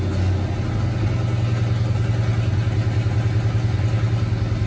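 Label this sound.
truck engine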